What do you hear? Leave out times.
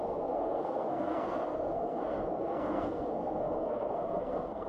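Skateboard wheels rolling fast over street asphalt and paving: a steady rolling noise with occasional sharp clicks.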